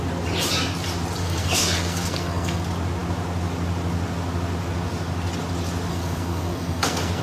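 Prawn and potato curry gravy simmering in a steel kadai over a steady low hum, with three short noisy bursts, about one and two seconds in and near the end.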